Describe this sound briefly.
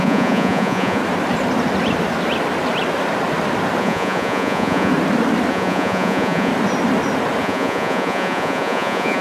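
Shallow river flowing over stones, a steady rushing. Faint birdsong sits above it.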